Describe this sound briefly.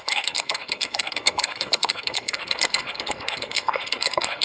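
Handling noise from an ION Air Pro action camera strapped to a moving dog's vest: a dense, fast clatter of clicks, rattles and rubbing as the camera jolts in its mount and brushes against the dog's fur.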